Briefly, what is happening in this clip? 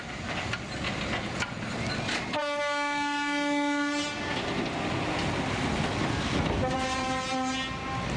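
Trucks' multi-tone air horns sounding again and again.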